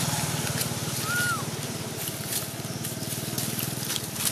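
A small engine idling steadily in the background, a low pulsing drone that eases slightly, with one short high chirp about a second in and a few faint clicks toward the end.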